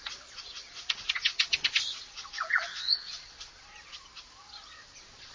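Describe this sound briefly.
Several wild birds calling.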